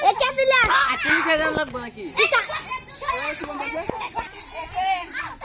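A group of children's voices, several calling out and chattering at once during an outdoor game.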